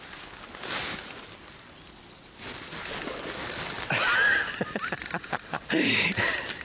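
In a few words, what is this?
fishing reel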